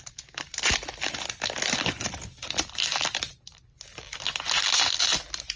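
Foil wrapper of a Pokémon Rebel Clash booster pack being torn open and crinkled as the cards are pulled out: runs of sharp crackles and rips, with a louder burst about five seconds in.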